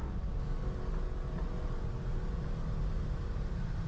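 Ford Mustang GT's 5.0-litre V8 running while the car drives along, heard from inside the cabin as a steady exhaust drone.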